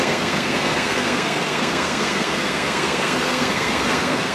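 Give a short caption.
Lockheed Super Constellation's Wright R-3350 piston radial engines running steadily at taxi power.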